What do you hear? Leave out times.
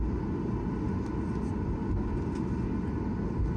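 Boeing 737 MAX 8 cabin noise from a window seat over the wing: the CFM LEAP-1B engines run with a steady low rumble and a faint whine while taxiing.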